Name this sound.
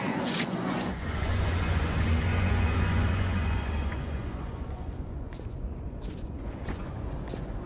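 footsteps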